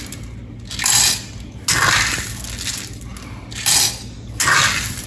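Raw green coffee beans scooped from a cloth bag and poured into the chamber of a home coffee roaster, rattling in four short bursts.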